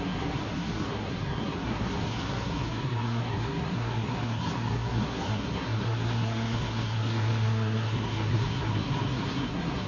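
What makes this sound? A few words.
hum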